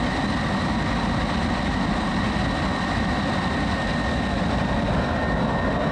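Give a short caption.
MiG-15 two-seat trainer's jet engine running steadily on the ground, a loud rushing noise with a steady high-pitched whine over it.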